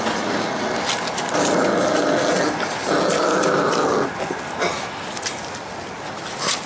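Boerboel puppies play-growling as they wrestle: two growls of about a second each, back to back, starting about one and a half seconds in, over light scuffling clicks of paws on the ground.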